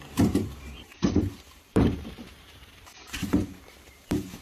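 Leather planners being set upright on a wooden shelf and pushed up against one another: five dull thuds at uneven intervals, the sharpest about two seconds in.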